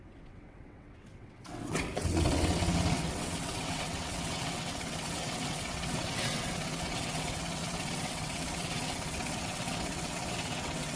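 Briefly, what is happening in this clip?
HighTex MLK500-2516ECO automatic pattern sewing machine stitching through thick harness webbing.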